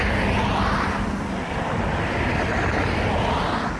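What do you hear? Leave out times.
Wind gusting across the microphone in an open field.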